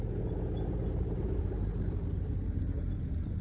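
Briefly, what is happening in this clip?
Off-road 4x4 jeep driving over rough volcanic sand: a steady, loud, low rumble of engine and tyres.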